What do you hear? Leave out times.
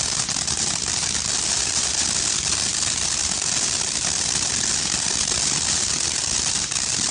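Ground fountain fireworks hissing steadily as they spray sparks, with light crackling throughout.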